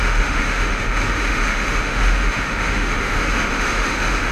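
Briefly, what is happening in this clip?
Motorcycle riding steadily along a lane: steady wind rush over the bike-mounted GoPro's microphone, with a low rumble beneath from the wind and the bike's engine.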